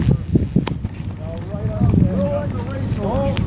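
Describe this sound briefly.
Dry grass burning in a low-intensity prescribed burn: a hiss with a few sharp crackles, over wind rumbling on the microphone.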